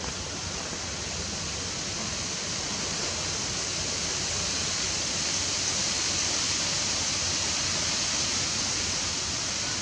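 Steady outdoor hiss, strongest in the high range and swelling a little mid-way, with a sharp click right at the start.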